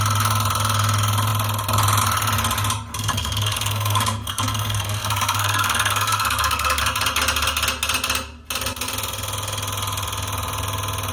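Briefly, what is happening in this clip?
Acoustic guitar lying flat, its strings mechanically agitated by a small handheld device, giving a continuous buzzing drone with a strong low hum and many sustained ringing overtones.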